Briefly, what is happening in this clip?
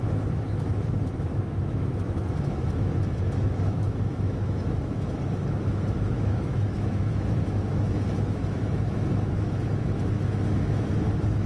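Car driving steadily at speed, a constant low drone of engine and road noise with a strong low hum throughout.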